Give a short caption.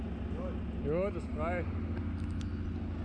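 Heavy diesel engine idling steadily.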